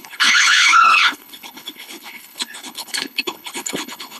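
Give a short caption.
A large knife opening a tin of corned beef.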